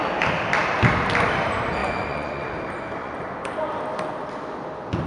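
Table tennis balls clicking on tables and bats, irregular scattered hits over a murmur of voices in a large hall.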